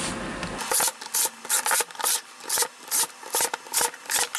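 Hand screwdriver turning a screw in the plastic housing of a Makita DDF456 cordless drill: a run of short, regular scraping strokes, about two to three a second, starting about a second in.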